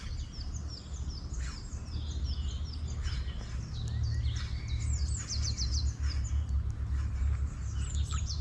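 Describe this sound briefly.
Songbirds singing, many quick high chirped and trilled phrases overlapping and repeating throughout.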